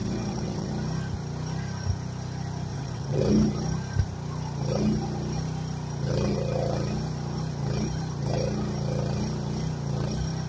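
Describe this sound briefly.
Groundhog KH14G mini excavator's small engine running steadily under hydraulic load, with a dozen or so short crunches and cracks as the rake attachment pushes and drags through brush and saplings.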